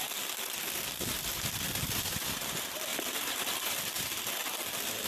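Hot Flash firework fountain burning: a steady hiss of spraying sparks laced with rapid crackling.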